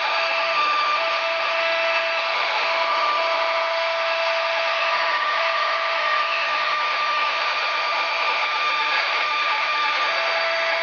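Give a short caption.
Ridgid R2901 router switched on.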